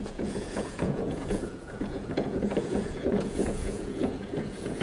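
Pipe-clamp screws being cranked by hand on a wooden bench vise: metal threads and handles rubbing and clicking in uneven strokes as the wooden jaw is worked in and out.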